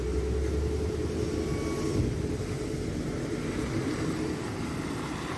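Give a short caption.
Trolza-5265 Megapolis trolleybus, with a steady low rumble throughout.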